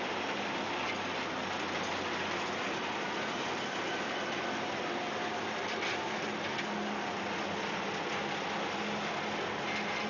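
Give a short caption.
The Cummins diesel engine of a 1930 Moore Speedcrane model 1500 running steadily, heard from inside the crane's machinery house among its gears and drums. A few sharp metallic clanks cut through.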